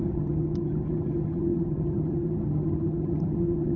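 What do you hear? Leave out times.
Steady drone of the CFM56 engines and airflow heard inside the cabin of a Swiss Airbus A321-212, with a steady hum at one pitch over a rumble. A few faint clicks are scattered through.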